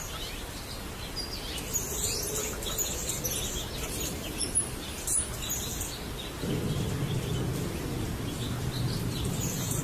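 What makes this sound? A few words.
bird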